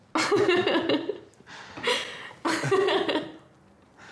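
A woman laughing in several short bursts.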